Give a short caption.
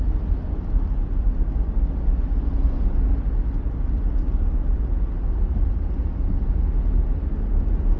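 A car driving on a wet road in the rain, heard from inside: a steady low rumble of tyres and engine with a faint droning hum.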